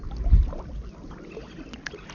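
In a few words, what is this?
water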